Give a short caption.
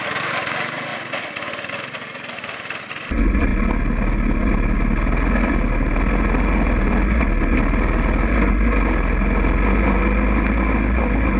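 Small go-kart engine running as the kart drives across a grass field.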